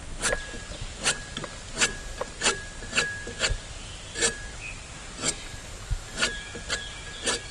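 A broad tapping knife shaving thin slices off the cut end of a coconut flower on a wooden table. The blade strikes faint, short scraping strokes about once every two-thirds of a second.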